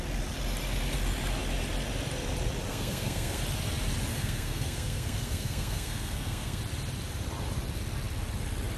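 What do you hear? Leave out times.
Steady low rumble of outdoor background noise.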